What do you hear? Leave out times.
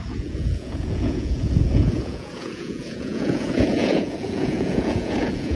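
Wind rushing over the microphone of a phone carried by a moving snowboarder, with the scrape of a snowboard over hard-packed groomed snow.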